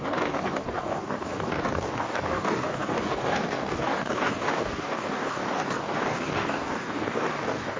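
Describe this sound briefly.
Freight train of tank cars rolling past at close range: a steady rush and rumble of steel wheels on the rail.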